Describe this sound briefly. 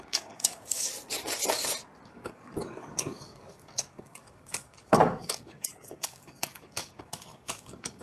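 Close-miked eating: wet chewing and mouth smacks with many sharp clicks as braised duck meat is torn from the bone and chewed.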